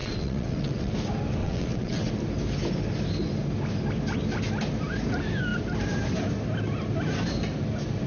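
Guinea pigs nibbling at lettuce and vegetables, a faint scatter of small crunching and rustling clicks. A few faint high chirps come in around the middle.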